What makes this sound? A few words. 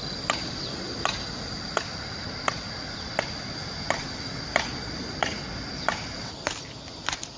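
water splashing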